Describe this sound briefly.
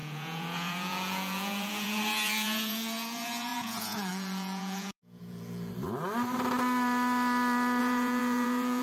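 Rally car engines revving hard as one car after another brakes into a hairpin and accelerates out.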